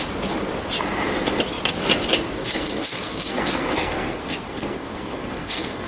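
A hand brushing and pushing loose plastic milling chips off a machine vise and a milled plastic block: faint, irregular rustling and scratching.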